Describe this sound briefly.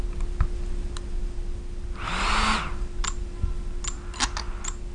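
DJI Mavic Air 2 drone being switched on: faint clicks of its power button.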